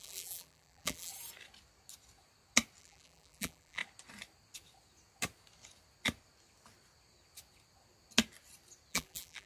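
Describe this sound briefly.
A hand tool striking wood.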